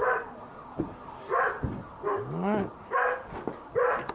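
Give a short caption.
A dog barking.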